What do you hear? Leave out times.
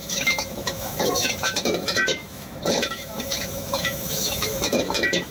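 A steel ladle clanking and scraping against a wok as sliced vegetables are stir-fried and sautéed, with the food sizzling underneath.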